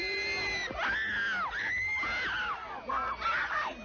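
Young women and girls screaming in excitement as fans: a string of long, high-pitched screams, rising and falling in pitch.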